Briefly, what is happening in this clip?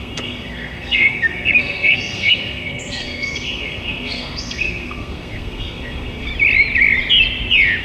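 Birds chirping and calling in quick runs of short, high notes, louder in a few bunches.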